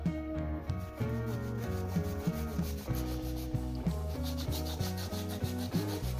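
A ripe tomato rubbed rapidly back and forth on a plastic hand grater, making quick repeated rasping strokes. A tune plays underneath.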